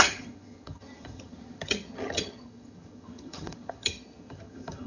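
Metal fork clinking against the rim of a pie dish while crimping the edge of the pie crust: a few sharp clinks, the loudest just after the start, with more near the middle and about four seconds in.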